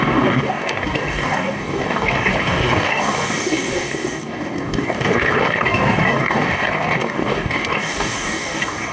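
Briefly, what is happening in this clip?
Scuba breathing underwater through a regulator.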